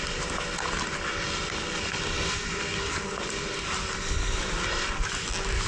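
A few light, irregular clicks and taps as a knife and small kit are handled in the hands, over a faint steady outdoor background.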